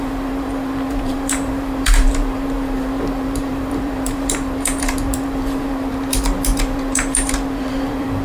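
Computer keyboard keystrokes: scattered single clicks, the loudest about two seconds in, and a quick run of clicks near the end. A steady low hum runs underneath.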